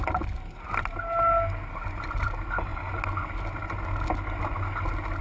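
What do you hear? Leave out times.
Seeley Norton Commando parallel-twin engine running at low speed as the bike rolls slowly, with wind noise on the bike-mounted microphone.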